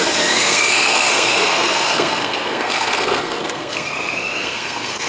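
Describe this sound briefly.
Electric motor of a 1/10-scale Tamiya Ford Escort RS radio-controlled car whining, rising in pitch with each burst of throttle and falling away again, over and over as the car is driven back and forth.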